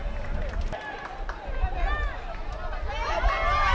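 Voices shouting and calling out on a football pitch in short rising-and-falling cries, which grow busier near the end, over a low rumble of outdoor ambience.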